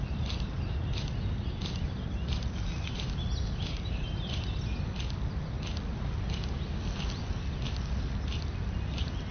Friedhof Columbiadamm, Berlin - irrigation system
Friedhof Columbiadamm cemetery, irrigation system, distant morming rush hour traffic noise
(SD702, S502 ORTF)
Berlin, Germany